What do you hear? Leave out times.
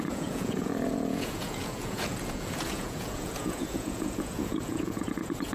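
Male koala bellowing: a few deep grunting calls.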